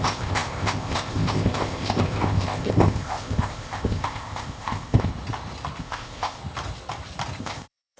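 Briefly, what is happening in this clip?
Horse-drawn carriage on the move.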